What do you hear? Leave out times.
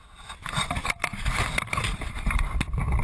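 A Pflueger spinning reel whirring as it is cranked close to the microphone while a hooked gar is fought.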